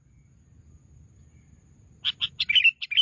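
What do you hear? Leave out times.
Sooty-headed bulbul (kutilang) calling.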